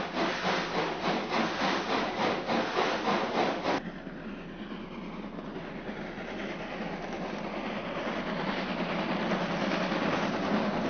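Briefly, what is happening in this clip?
Class 52 2-10-0 steam locomotive (TCDD 56 548, ex-Reichsbahn 52 7429) heard from inside its cab, first as a loud, dense clatter and hiss.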